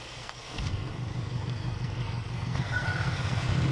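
A car engine running as the car drives up, starting about a second in and getting gradually louder as it nears.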